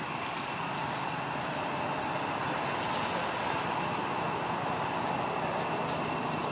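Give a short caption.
Steady outdoor background hiss with faint steady high tones, broken by a few short faint clicks.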